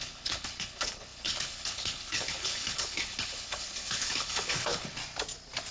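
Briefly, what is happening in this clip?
Bamboo stems being chopped by hand.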